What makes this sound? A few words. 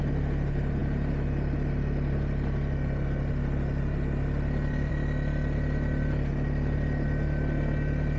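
ATV engine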